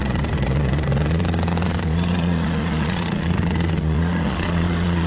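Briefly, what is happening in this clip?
A Predator portable generator's engine runs steadily under load while a corded electric power tool chips and cuts into the concrete footer.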